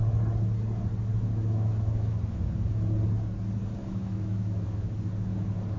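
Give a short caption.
A steady low engine hum, with wind rumbling on the microphone.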